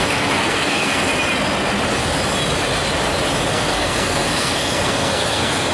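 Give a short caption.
Autorack freight cars of a fast-moving train passing close by: a loud, steady rumble of steel wheels on the rails, with faint high squeals from the wheels now and then.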